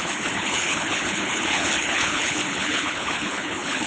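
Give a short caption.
Long freight train of covered box wagons rolling past, a steady rumble and clatter of wagon wheels on the rails with no break.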